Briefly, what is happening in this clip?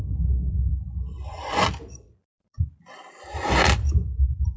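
Crunchy kinetic sand being cut.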